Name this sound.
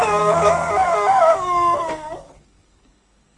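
howl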